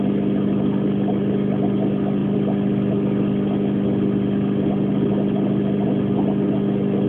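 A faint, steady low mechanical hum of unchanging pitch.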